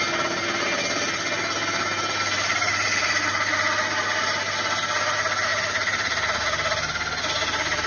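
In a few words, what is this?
table saw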